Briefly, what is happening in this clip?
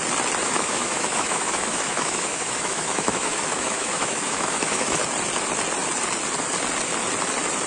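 Steady heavy rain falling on leaves, grass and a muddy path, an even continuous patter.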